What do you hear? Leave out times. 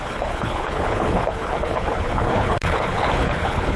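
Hyundai Porter 4WD truck driving down a rough dirt mountain road: a steady rumble of tyres on the gravel, with many small rattles and clicks from the truck.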